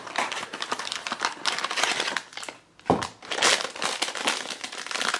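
Hands opening a cardboard blind box, then crinkling and tearing open the foil bag inside, with a short thump about three seconds in.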